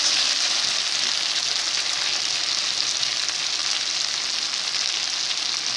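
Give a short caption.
Sliced tomatoes, onion and garlic sizzling steadily in hot oil in a kadai (Indian wok), stirred with a metal spatula.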